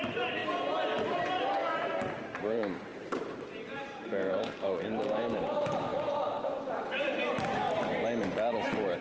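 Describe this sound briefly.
A basketball being dribbled on a hardwood gym floor, with sharp bounces throughout, sneakers squeaking and spectators' voices echoing in the hall.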